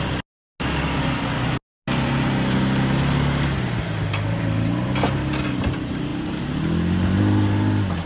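2017 Toyota Tacoma's engine revving up and down under load as the truck climbs a steep rutted hill on 35-inch off-road tires, with the pitch rising again near the end. The audio cuts out briefly twice about a half and one and a half seconds in.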